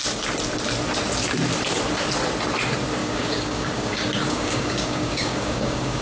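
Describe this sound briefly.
Close-up eating sounds: a dozen or so scattered wet smacks and clicks from chewing and from fingers pulling apart fried head-on shrimp, over a faint steady hum.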